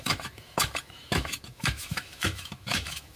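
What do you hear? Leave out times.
A spade being jabbed down into the soil around a wooden post to pack the hole.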